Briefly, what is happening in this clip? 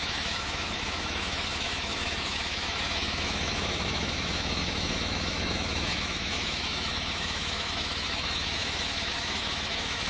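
Homemade band sawmill running steadily while its blade rips a board lengthwise, the drive motor droning underneath the hiss of the cut.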